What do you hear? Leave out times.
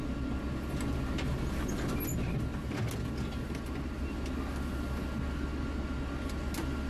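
Heavy truck's diesel engine running as the loaded rig moves slowly.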